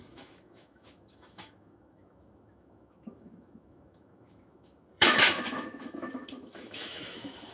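A loaded barbell, 225 lb, is set back into the steel uprights of a weight bench about five seconds in: a sudden loud metal clang, with the bar and plates ringing for a couple of seconds after it. Before that there is only faint movement noise while the bar is paused on the chest.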